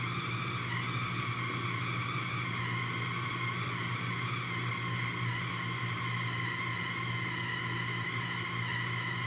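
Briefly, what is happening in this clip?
Electric mini food chopper grinding beef meatball paste mixed with sago flour.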